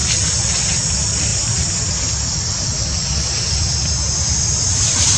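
Steady high-pitched chorus of insects, with a constant low rumble underneath.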